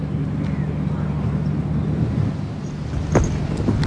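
Broadcast background sound of a cricket ground: a steady low hum under faint ambient noise, with one short sharp knock about three and a half seconds in as the delivery comes down.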